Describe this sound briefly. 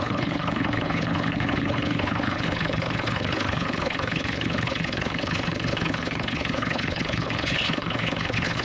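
Massey Ferguson 35 tractor engine running steadily.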